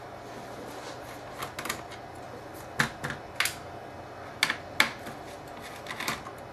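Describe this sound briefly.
Irregular sharp clicks and taps, often in quick clusters of two to four, from a screwdriver backing small screws out of a laptop's metal top panel and the screws being put into a small plastic pot.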